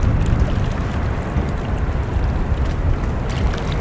Wasted
‘‘A useful thing that is not being used is wasted. As soon as it is used or not useful it becomes no waste and a thing on its own. When a useless thing is being used anyway it creates a new waste.’’